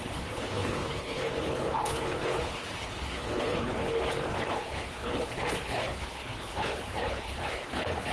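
A spoon scraping and tapping bread pudding mix out of a plastic mixing bowl into a foil pan, a run of short scrapes in the second half. A steady hum runs through the first half, with a single knock about two seconds in.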